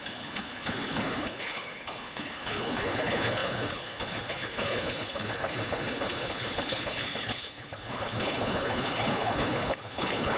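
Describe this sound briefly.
Mechanical power hammers in a blacksmith's forge shop running, a loud continuous fast metallic clatter. There are a few brief dips in it.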